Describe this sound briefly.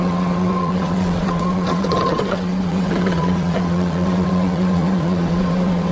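Excavator running steadily: a constant engine hum.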